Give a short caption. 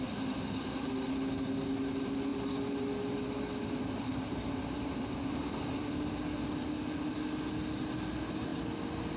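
Fiat ALn 668 diesel railcar running at speed, heard from on board.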